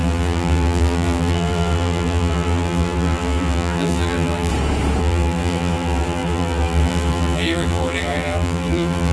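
Steady low drone of a moving passenger vehicle heard from inside its cabin, with a person's voice briefly near the end.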